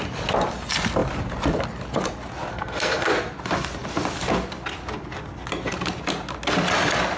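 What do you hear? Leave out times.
A cardboard toy box with a clear plastic window being handled and turned over by hand: irregular taps, knocks and crinkly rustles of cardboard and plastic.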